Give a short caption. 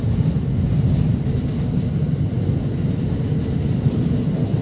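Amtrak passenger train hauled by an AEM-7 electric locomotive passing close at speed.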